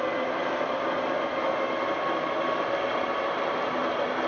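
Summit 31-inch by 100-inch gap-bed engine lathe running with its spindle and chuck turning: a steady mechanical whir with several held whining tones from the machine's drive.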